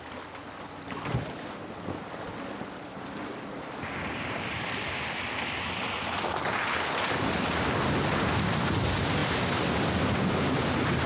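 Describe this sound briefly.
Land Rover Defender's supercharged V8 engine revving and fading as it pulls away. A steady rushing noise follows.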